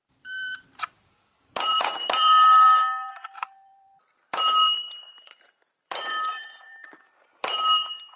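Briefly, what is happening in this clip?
Pistol fire at a rack of 10-inch AR500 steel plates. The shots come in about nine quick strings with short pauses between them, and each hit sets the plates ringing with a bell-like clang.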